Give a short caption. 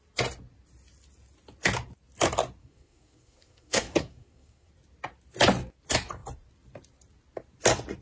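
Hand squeezing and poking bubbly, air-filled slime.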